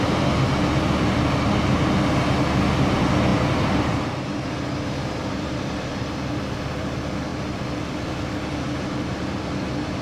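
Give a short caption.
Steady whine and rumble of aircraft running on an airport ramp.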